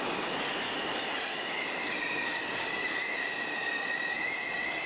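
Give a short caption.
New York City subway train pulling into a station, its wheels and running gear making a loud, dense rumble.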